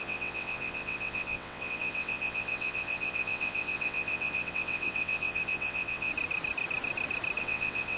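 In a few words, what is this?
cricket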